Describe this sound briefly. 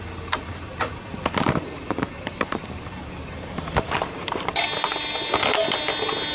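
A few sharp clicks and knocks.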